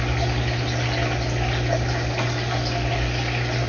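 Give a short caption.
Steady trickle of aquarium water over a constant low hum.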